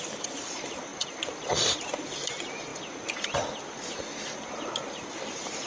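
Steady high buzzing of a chorus of insects, such as crickets or cicadas, from the surrounding forest. A few short sharp clicks and one fuller knock about two seconds in stand out over it.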